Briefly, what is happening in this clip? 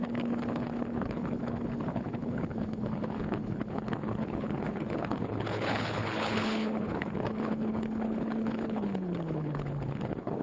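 Wind rushing over a GoPro mounted on a Parkzone Radian Pro electric powered glider, with the motor and propeller humming in a steady tone.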